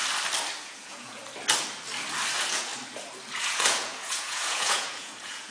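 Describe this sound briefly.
Waves in a laboratory wave tank splashing and sloshing against a flood barrier.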